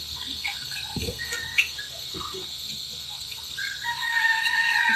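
Near quiet, with faint distant chicken calls; a longer call starts about four seconds in.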